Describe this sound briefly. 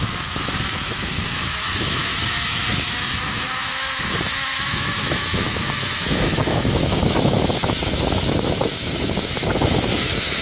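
Zip line trolley running along the steel cable.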